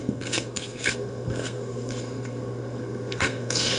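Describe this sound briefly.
A tarot deck being shuffled by hand.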